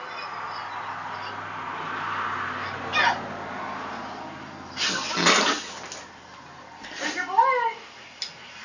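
Sound of a played-back video clip: a steady rush of noise like running water for about five seconds, a sudden loud burst about five seconds in, then short rising-and-falling voice cries.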